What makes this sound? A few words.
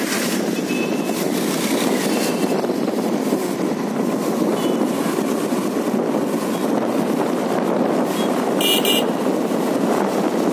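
motorcycle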